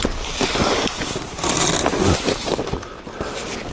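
Irregular crunching and scuffing of snowshoe steps in snow.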